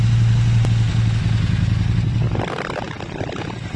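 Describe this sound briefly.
KTM 1290 Super Duke R's 75° V-twin idling steadily through its exhaust.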